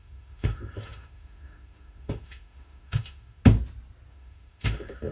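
An inked clear stamp pressed and tapped by hand onto journal paper on a cutting mat: about seven short, soft knocks at an uneven pace, the loudest a little under three and a half seconds in.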